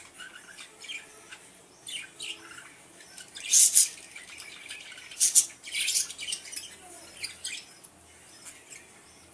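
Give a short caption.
Budgerigars giving short, scattered high-pitched chirps.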